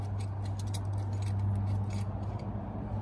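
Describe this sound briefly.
Small metal parts clicking and clinking as an aftermarket boost control solenoid, its bracket and fittings are handled and fastened with a hex key, over a steady low hum.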